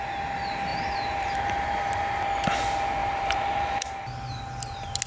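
Small metallic clicks of cartridges being slipped into a revolver's cylinder, then a sharper click about four seconds in as the cylinder is swung shut. A steady thin tone runs underneath.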